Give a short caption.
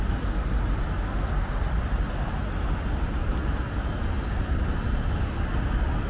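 Steady low rumble of city traffic, with no distinct single events standing out.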